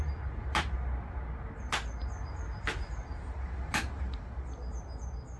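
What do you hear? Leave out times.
Six sharp clicks at uneven intervals, with runs of rapid, high bird chirps coming and going in the background over a low hum.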